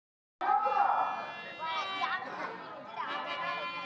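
A stage performer's loud voice in theatrical declamation, its pitch sliding up and down, over a steady held harmonium note. It starts abruptly about half a second in.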